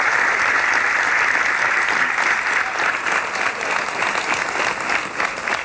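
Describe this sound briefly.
Large crowd applauding.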